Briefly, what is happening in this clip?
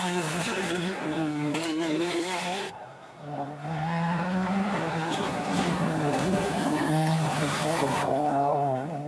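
Rally cars driven hard through bends, one after another. Each engine revs high, drops and climbs again through quick gear changes, with abrupt switches from one car to the next.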